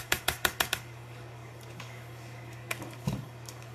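Rapid, even clicking, about six sharp clicks a second, that stops about a second in; a single dull thump follows about three seconds in.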